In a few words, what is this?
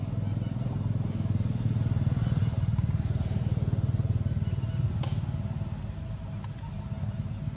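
ambience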